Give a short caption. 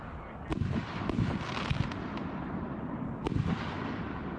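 Aerial fireworks bursting in the sky: about half a dozen sharp bangs at uneven intervals, each ringing out briefly.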